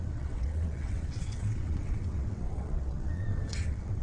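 Steady low background rumble, with a couple of faint, brief high squeaks, one about one and a half seconds in and one near the end.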